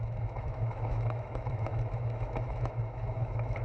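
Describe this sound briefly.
Bicycle rolling along a concrete sidewalk, picked up through a handlebar-mounted GoPro Hero 4: a steady low rumble of tyres and frame vibration, with frequent small clicks and knocks from the pavement.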